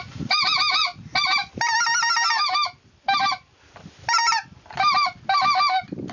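Hand-blown goose call worked in quick runs of clucks and honks, about a dozen short bursts of rapid notes with brief gaps between them. This is calling to bring a flying goose in.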